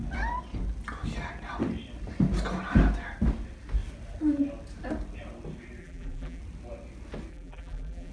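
Domestic cat giving short meows, one rising in pitch about half a second in and another, lower one a little after the middle. Soft knocks and rustling in the first half are the loudest sounds.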